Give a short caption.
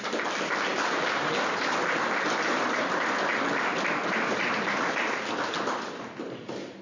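Audience applauding.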